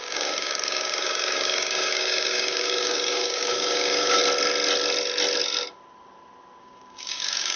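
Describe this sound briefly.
Bowl gouge cutting the inside of a spinning sycamore bowl blank on a wood lathe, a dense scraping hiss of wood shavings coming off.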